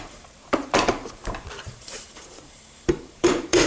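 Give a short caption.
Rubber mallet tapping repeatedly on the rear barrel band of a Marlin 336W lever-action rifle, working a very tight band loose.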